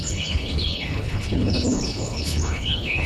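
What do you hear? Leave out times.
Many small birds chirping busily in quick, overlapping calls, over a steady low rumble.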